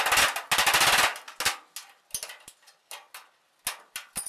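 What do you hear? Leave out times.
Hammer blows on galvanized sheet-metal ductwork, driving the drive cleats down the side seams of a plenum. The recording is sped up, so the strikes run together into rapid rattling runs.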